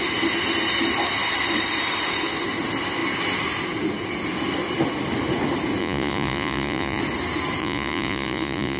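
LNER Azuma high-speed train pulling in alongside the platform, a steady rumble of the passing coaches with high squealing from the wheels and brakes that grows louder in the second half as it slows.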